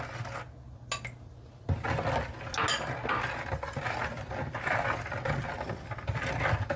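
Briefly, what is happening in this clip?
White plastic spoon stirring oil into liquid in a plastic mixing bowl, scraping and knocking against the bowl, with a few sharp clicks.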